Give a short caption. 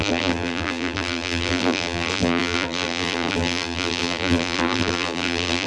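Drain snake working through a grease-clogged kitchen sink drain line.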